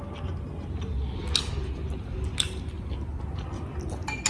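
Two people chewing steamed pork momos (dumplings) with their mouths full, with a few sharp wet mouth smacks and clicks scattered through.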